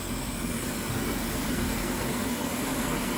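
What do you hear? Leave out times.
Twin Lambert Kolibri model jet turbines of a large scale model jet running on the ground.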